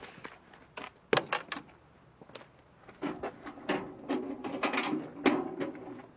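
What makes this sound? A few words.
keys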